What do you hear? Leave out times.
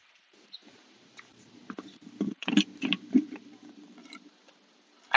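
Pool skimmer being opened and checked.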